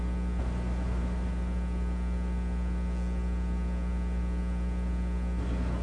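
Steady electrical mains hum with a stack of even overtones, unchanging throughout.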